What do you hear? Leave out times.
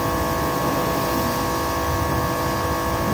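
Pressure washer spraying water onto a car, a steady hiss of spray over the even hum of the washer's motor.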